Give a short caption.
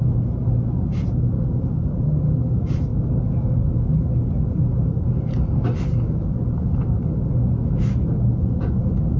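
Steady low room hum.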